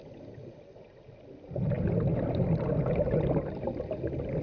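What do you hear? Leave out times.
Scuba diver breathing through a regulator underwater: a short hiss on each inhale.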